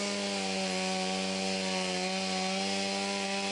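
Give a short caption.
Chainsaw revved in a few quick blips.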